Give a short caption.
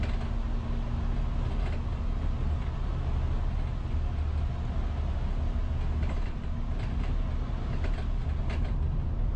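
Scania N230UD double-decker bus's five-cylinder diesel engine running under way, heard from inside the passenger saloon as a steady low drone mixed with road noise.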